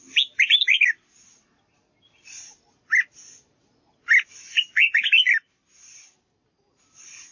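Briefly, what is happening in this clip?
Red-whiskered bulbul singing.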